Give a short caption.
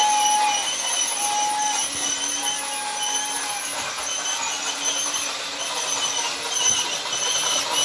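Toy train running around a Christmas-tree track, its whistle sounding in two groups of three blasts, the last blast of each group the longest, over a steady pulsing running noise.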